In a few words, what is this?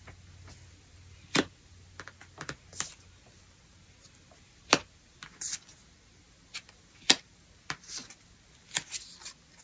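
playing cards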